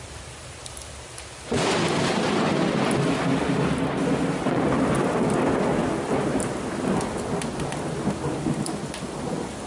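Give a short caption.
Thunderstorm with steady rain.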